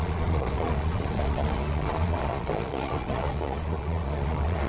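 Passenger train coach running along the line: a steady low rumble with irregular clicks of the wheels over the rails, heard from inside the coach at an open window.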